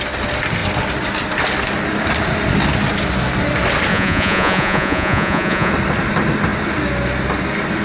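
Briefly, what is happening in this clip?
Caterpillar excavator's diesel engine running steadily under load as its arm rips apart a wood-frame house, with timber cracking and splintering and debris crashing down. Sharp cracks are scattered throughout.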